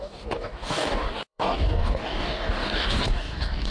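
Handling noise from a handheld camera rubbing against a padded ski jacket and being moved about: low bumps and rustling with a few sharp clicks. The sound cuts out completely for a moment about one and a half seconds in.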